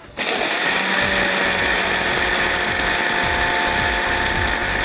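Electric spice grinder starting up about half a second in and running steadily, its blades grinding fennel seeds and whole coriander seeds into a coarse powder.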